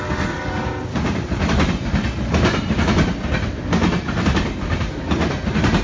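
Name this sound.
freight train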